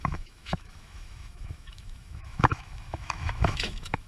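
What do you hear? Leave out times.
Irregular knocks and clatter of gear against a small boat, over a low rumble of wind on the camera microphone.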